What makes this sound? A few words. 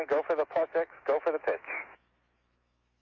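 radio voice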